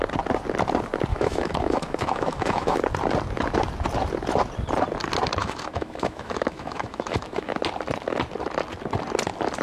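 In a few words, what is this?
horse hooves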